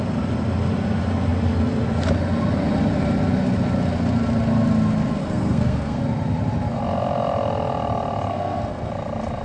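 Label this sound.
bus engine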